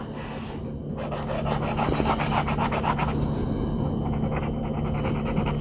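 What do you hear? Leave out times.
Acrylic paint pen nib scrubbing back and forth on sketchbook paper as a red swatch is filled in, in quick repeated strokes over a steady low hum.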